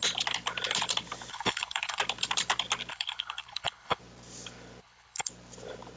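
Computer keyboard typing, faint: a quick run of keystrokes for about four seconds, then a few scattered key presses.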